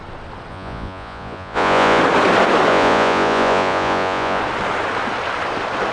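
Waves breaking and foaming over shoreline rocks, a loud steady wash that starts abruptly about one and a half seconds in; before that only a quieter outdoor hiss.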